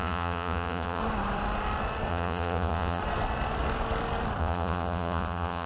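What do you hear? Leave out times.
Racing kart engine heard onboard at speed, its revs rising and falling through the corners.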